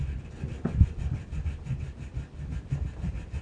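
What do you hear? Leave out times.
Java macaque rasping her mouth rapidly up and down the metal barrel and stripped-down bristles of a round hairbrush.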